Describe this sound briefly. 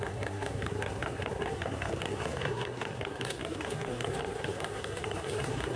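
Motor-driven meat grinder running steadily with a hum and a fast, even clatter as green chillies are forced through the auger and cutting plate.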